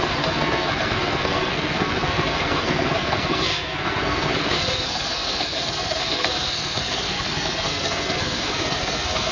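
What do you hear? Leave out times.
Homemade circular saw bench driven by a single-cylinder stationary diesel engine, running steadily while its blade rips coconut-palm timber into planks.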